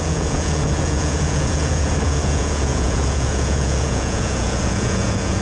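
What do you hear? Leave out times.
Polaris side-by-side UTV engine running under way, heard from inside the cab.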